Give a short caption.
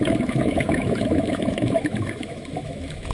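Scuba diver's exhaled bubbles from the regulator, heard underwater.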